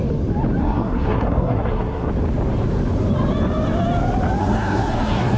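Wind buffeting the microphone over the steady rumble of a Vekoma mine train coaster running along its track, with a rising whine in the second half.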